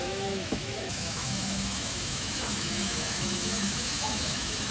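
Cabbage and meat stir-fry sizzling on a hot iron serving platter: a steady hiss that starts suddenly about a second in.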